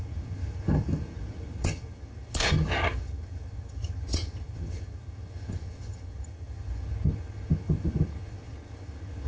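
Clicks from a small zinc-alloy TSA combination cable padlock being handled. Three sharp clicks come within the first few seconds, the loudest about two and a half seconds in, then a quick run of lighter clicks about seven to eight seconds in.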